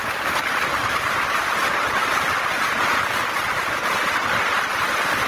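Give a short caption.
A steady rush of wind and tyre noise from a vehicle driving along a paved road, even and unbroken, with no engine note standing out.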